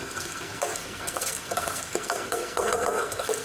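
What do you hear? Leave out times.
Soaked glutinous rice poured from a stainless steel bowl into a metal mesh colander to drain: wet grains pattering and sliding, with many small clinks and scrapes of metal on metal.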